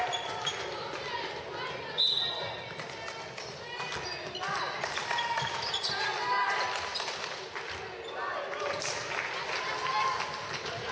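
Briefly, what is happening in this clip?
Sounds of an indoor handball match: the ball bouncing on the hall floor amid players' and spectators' shouting voices, echoing in the sports hall.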